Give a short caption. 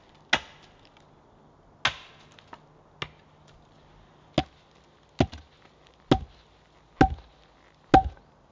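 An axe chopping into a wooden pole stood on a stump chopping block, cutting a point on a stake.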